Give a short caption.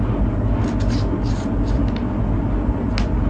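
Pages of a comic magazine being turned by hand.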